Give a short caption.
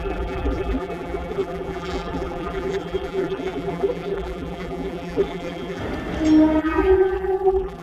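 Pair of DRS Class 68 diesel locomotives hauling a train past with engines running steadily.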